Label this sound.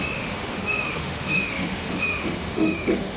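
steam locomotive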